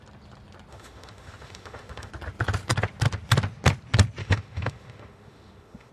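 Footfalls of athletes sprinting in running shoes on a wooden track floor. About three quick strikes a second, growing louder to a peak about three and a half seconds in as the runners pass close, then fading.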